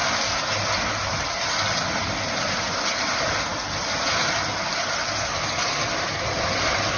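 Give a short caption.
Potato chip seasoning machine running: its perforated stainless-steel drum rotating as the chips tumble through it, a steady hissing whir with a faint low hum.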